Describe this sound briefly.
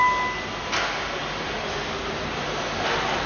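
Race start signal.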